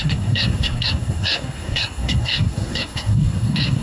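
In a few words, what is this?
birds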